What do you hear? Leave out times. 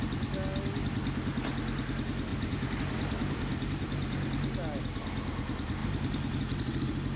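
Motorcycle engines, among them a 2012 Kawasaki Ninja 1000's inline-four through a Nojima aftermarket exhaust, idling steadily.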